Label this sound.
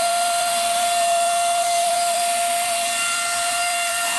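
vacuum cleaner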